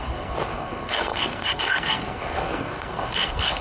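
Footsteps of someone walking on a dirt path covered in fallen leaves: a few faint, irregular steps.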